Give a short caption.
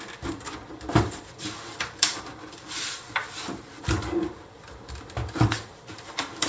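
Plastic rear case of a Macintosh Classic II being pried and pulled off by hand: irregular clicks, knocks and scrapes of plastic on plastic.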